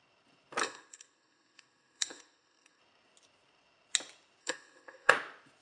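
Handling noise at a work table: about five sharp, irregular knocks and taps as fondant is worked into a silicone mold with hands and tools, the last knock the loudest.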